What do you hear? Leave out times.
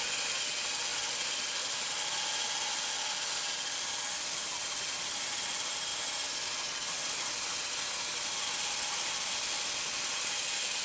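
Lego Mindstorms NXT motors turning two plastic-geared Lego Technic turntables, a steady mechanical whirr of motor and gear train, heard at double speed.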